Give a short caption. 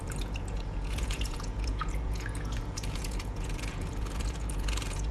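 Thin stream of tap water splashing into cupped wet hands as a European goldfinch bathes in it, beating its wings in the water in quick flurries of small splashes.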